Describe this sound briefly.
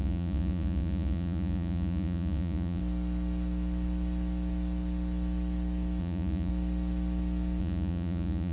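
Steady electrical hum with several unchanging overtones and a faint hiss underneath. It is the only sound: the film is silent, so this is hum on the soundtrack rather than any sound from the scene.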